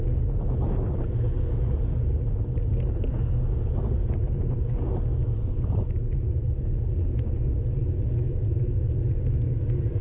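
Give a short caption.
Steady wind rumble and road vibration on the microphone of a camera carried on a moving road bicycle.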